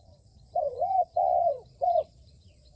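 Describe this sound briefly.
Spotted dove cooing in four short phrases of three or four hoarse, rounded notes each.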